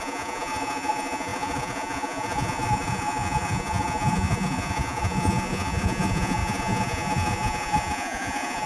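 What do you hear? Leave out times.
Miniature radio-controlled CAT 320 hydraulic excavator's hydraulic pump running with a steady high whine that dips briefly in pitch a few times as the arm and bucket work.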